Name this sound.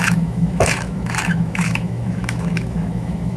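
prosthetic hand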